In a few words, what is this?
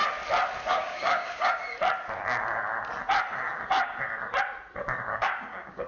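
vocal imitation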